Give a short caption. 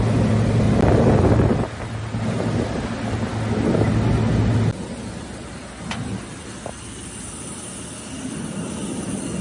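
Pressure washer running and spraying water onto a dirt-caked condenser coil: a steady motor hum under the hiss of the spray.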